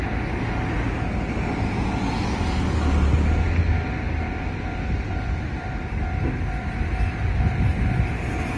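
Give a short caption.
Road traffic at a city intersection: car engines running and vehicles passing one after another with tyre noise, the hum swelling and fading as each goes by.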